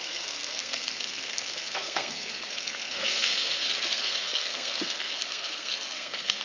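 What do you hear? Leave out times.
Chunks of marinated pork sizzling in hot oil with diced onion and bell pepper in a metal pot.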